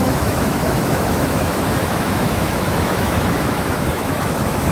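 Sea surf breaking and churning through a channel between rock ledges, a steady rush of foaming water.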